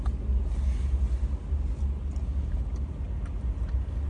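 Steady low rumble inside a parked car's cabin, with a few faint clicks.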